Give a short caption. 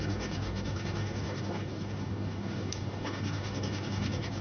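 Orange coloured pencil shading quickly back and forth on paper, a continuous scratchy rubbing of pencil lead on the sheet, over a steady low hum.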